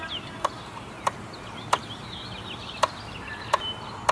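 About seven sharp, irregularly spaced clicks and taps from hands working at the Lawn-Boy mower's engine around the governor speed-adjuster collar, with the engine off. A few short falling bird chirps sound near the start.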